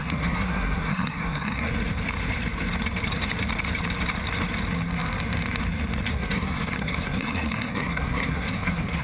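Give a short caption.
Chenowth off-road race buggy's Nissan VQ35 3.5-litre V6 running hard at speed on a dirt track, heard on board as a steady, loud engine note mixed with dense rushing noise.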